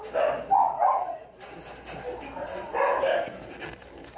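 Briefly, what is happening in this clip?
Dog barking.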